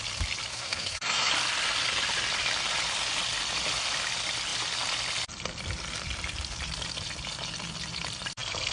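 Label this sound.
frying oil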